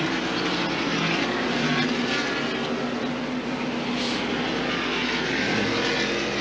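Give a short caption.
NASCAR Winston Cup stock cars' V8 engines running at racing speed on a road course, several cars overlapping, their engine pitch rising and falling as they brake and accelerate through the corners.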